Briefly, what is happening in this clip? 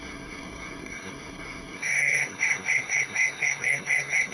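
Duck call blown close by: one long quack.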